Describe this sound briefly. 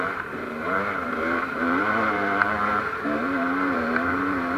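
Off-road vehicle engine running under load on a rough dirt track, its revs wavering up and down continuously.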